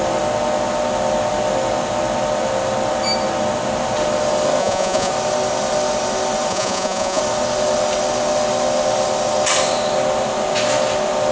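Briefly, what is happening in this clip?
Steady machine hum of battery-cell production equipment, made of several constant tones.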